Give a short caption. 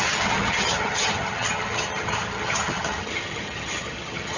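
Chalk and a marker scratching lightly along the edge of a paper pattern laid on fabric, with small paper rustles and clicks.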